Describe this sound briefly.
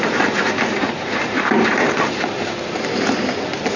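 Shaving brush whipping shaving soap into lather in a bowl: a run of quick, wet swishing and squishing strokes that slowly fade.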